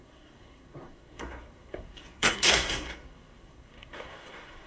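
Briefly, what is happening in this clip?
Laundry and bedding being handled.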